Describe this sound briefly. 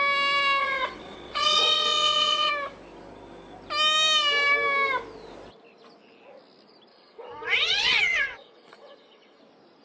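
Domestic cats meowing: a string of separate meows from different cats. It opens with three long, even-pitched meows.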